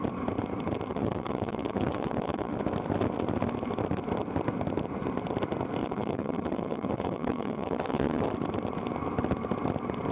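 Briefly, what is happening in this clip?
Wind rushing over a bike-mounted camera's microphone during a fast bicycle descent: a steady, loud noise with constant crackling buffets.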